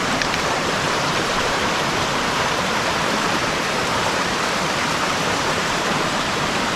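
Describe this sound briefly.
Waterfall water rushing steadily in an even hiss.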